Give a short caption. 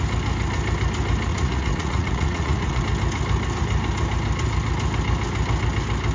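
Compact tractor's engine idling steadily, at an even level with no change in speed.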